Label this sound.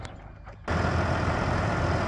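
tractor engine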